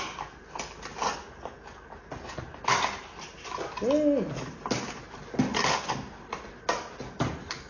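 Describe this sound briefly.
A small cardboard gift box being opened and handled by hand: irregular clicks, taps and crinkles of card and paper, some sharper than others.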